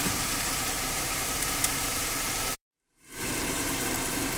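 Chicken and vegetables sizzling steadily in oil in a covered pan on high heat. About three seconds in, the sound cuts out completely for about half a second at an edit, then comes back.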